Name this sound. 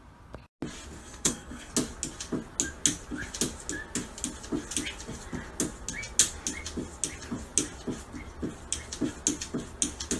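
cat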